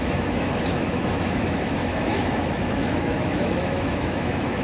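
Steady low rumble of busy-street background noise, even throughout with no distinct events.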